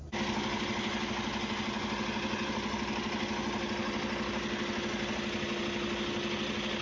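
Semi-truck tractor's diesel engine idling steadily with an even, fast pulsing throb, cutting in abruptly just after the start.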